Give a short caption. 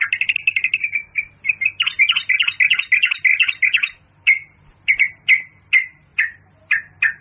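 Yellow-vented bulbul calling.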